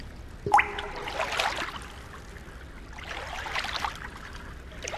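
Water trickling and gurgling in uneven spurts, with one sharp plop near the start.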